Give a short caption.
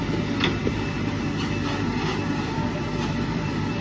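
JCB 3DX backhoe loader's diesel engine running steadily under working load, with a steady whine above the engine note.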